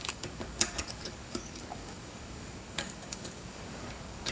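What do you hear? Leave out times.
Steel bicycle cassette cogs and spacers clicking and clinking as they are slid onto a rear hub's freehub body, with scattered sharp metal taps, a few of which ring briefly.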